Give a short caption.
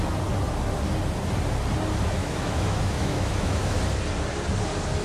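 Floodwater rushing out of the Three Gorges Dam's spillway outlets in a torrent: a steady, dense rushing noise with no breaks.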